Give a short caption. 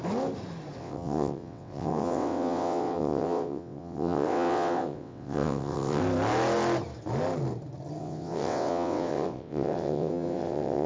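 Monster truck engine revving hard and falling back again and again in quick surges.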